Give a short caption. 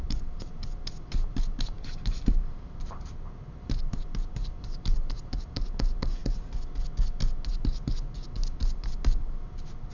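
Flat paintbrush working acrylic paint: bristles scratching and scrubbing across paper and the palette in quick strokes, with short pauses.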